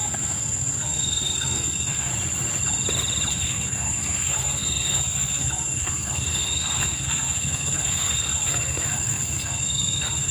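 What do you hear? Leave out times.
Night chorus of insects and frogs.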